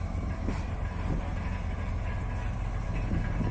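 PKP Cargo diesel locomotive's engine running with a steady low rumble as it pulls a freight train slowly along.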